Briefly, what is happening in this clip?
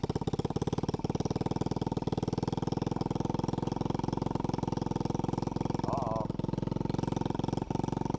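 Quad (ATV) engine running steadily at an even pace with a fast, regular firing pulse, heard from on the machine as it rides along a gravel trail.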